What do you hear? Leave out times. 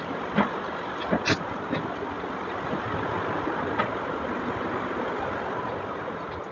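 Steady rushing background noise with a few short, sharp knocks scattered through it.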